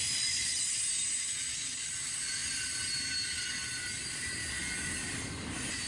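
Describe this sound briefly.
Double-stack intermodal well cars rolling past: a steady rumble of steel wheels on rail, with high-pitched wheel squeal ringing over it.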